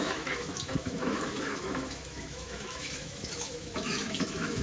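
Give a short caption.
Metal ladle stirring thin coconut-milk fish gravy in a metal kadai, a wet sloshing.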